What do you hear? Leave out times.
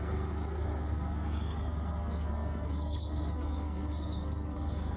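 A machine running with a steady, loud low hum and a stack of steady tones, under people's voices.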